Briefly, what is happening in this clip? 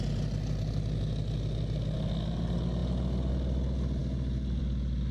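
Z-37 Čmelák crop-duster's Walter M-462 nine-cylinder radial engine running steadily at low power as the aircraft taxis, a deep, even drone.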